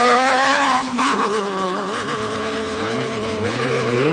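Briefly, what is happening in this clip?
Off-road race buggy engines revving hard.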